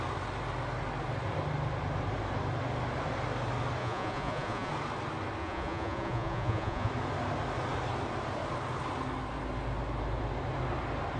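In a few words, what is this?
diesel train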